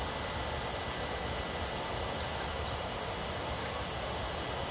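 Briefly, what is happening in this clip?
A steady, high-pitched chorus of crickets trilling without a break.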